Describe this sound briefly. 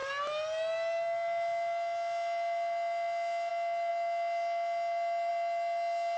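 GCS Model 3 outdoor warning siren winding up.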